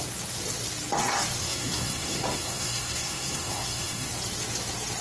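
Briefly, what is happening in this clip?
Bitter gourd slices sizzling in oil in a kadai while a steel spoon stirs them. The spoon clinks and scrapes against the pan in a quick run of strikes over the first two-thirds.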